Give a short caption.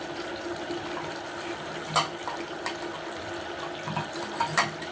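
A drain-cleaning cable machine spinning its cable inside a clogged bathroom floor drain, a steady running noise with a hum.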